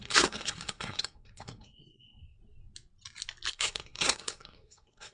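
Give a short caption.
Cello pack of Panini Prizm football cards being handled.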